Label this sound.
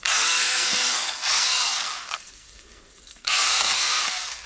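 chainsaw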